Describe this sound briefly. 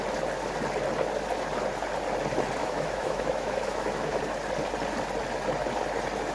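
Water churning steadily in a whirlpool, a continuous rushing, gurgling flow.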